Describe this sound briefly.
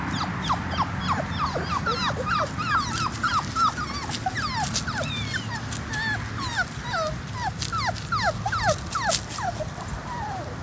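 Five-week-old puppies whimpering.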